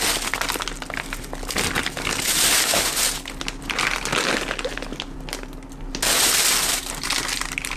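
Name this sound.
knife chopping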